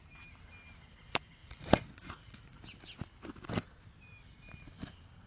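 Sharp clicks and knocks of a phone being handled and of footsteps while someone walks around the parked dirt bike, the loudest about two seconds in and near four seconds. A bird chirps faintly in short high notes, twice.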